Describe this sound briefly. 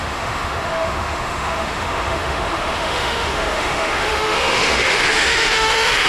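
Emax Hawk 5 five-inch FPV quadcopter's brushless motors and propellers buzzing in flight, their pitch wavering with the throttle.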